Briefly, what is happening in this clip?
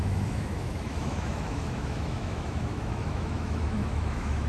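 Road traffic: cars and vans driving by, a steady low rumble.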